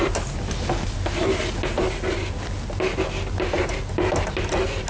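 Chalk writing on a blackboard: irregular short taps and scratchy strokes as words are chalked up.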